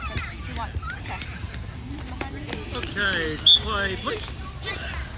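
Players and spectators calling out at a distance across a soccer field, with a short, sharp referee's whistle blast about three and a half seconds in. A single thump comes just at the start.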